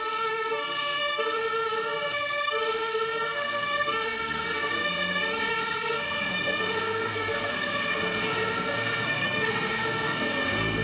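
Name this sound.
ambulance siren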